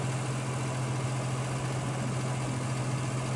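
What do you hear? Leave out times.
1986 Buick Grand National's turbocharged 3.8-litre V6, freshly rebuilt, running steadily at a fast idle of about 1,700 rpm to warm up on its first start.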